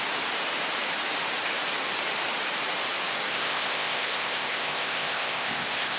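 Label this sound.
rain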